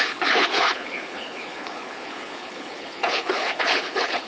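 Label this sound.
hand rubbing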